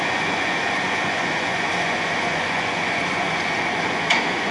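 1981 Clausing Colchester 8054 geared-head engine lathe running, a steady motor and gearbox hum, with one sharp click about four seconds in.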